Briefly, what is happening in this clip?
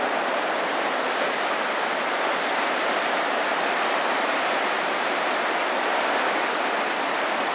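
Steady rushing water: an even wash of surf-like noise that holds level, with no distinct wave breaks.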